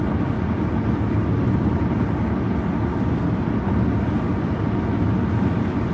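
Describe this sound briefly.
Steady road noise inside a moving car's cabin.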